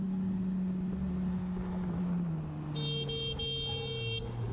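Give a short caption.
Sport motorcycle engine heard from the rider's camera.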